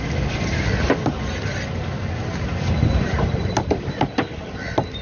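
Large broad-bladed knife chopping tuna flesh on a wooden block: a couple of single knocks early, then a quick run of knocks, about three or four a second, from about three and a half seconds in. A steady low engine rumble from passing traffic runs underneath.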